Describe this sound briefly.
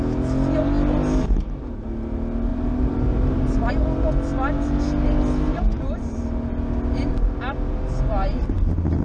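BMW rally car's engine heard from inside the cabin at stage pace: the revs climb again and again through the gears, dropping back at each shift, with a few brief lifts off the throttle.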